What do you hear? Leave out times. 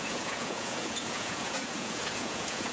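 Narrow-gauge steam locomotive 101 and its train running along the line, wheels clattering over the rail joints.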